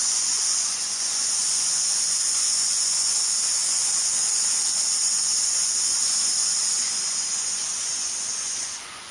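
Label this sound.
hiss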